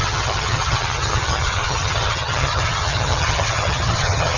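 Water gushing steadily from the outlet of a long plastic irrigation pipe fed by a pump set, over a steady low rumble.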